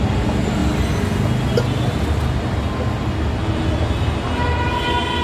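Steady roadside traffic noise, a continuous low rumble of passing vehicles, with a single short click about one and a half seconds in and a held pitched tone starting near the end.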